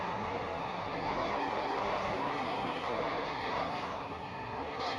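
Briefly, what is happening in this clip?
Small sea waves washing onto a sandy beach.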